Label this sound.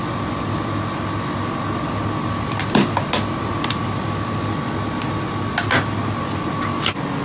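compressed air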